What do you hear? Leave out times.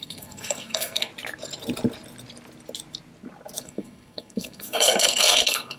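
Small metal engine parts being handled and fitted by hand: scattered clicks, taps and scrapes as breaker points, an ignition coil and a brass part go onto a Maytag engine's cast magneto plate. A few sharp clicks stand out, with quieter stretches between.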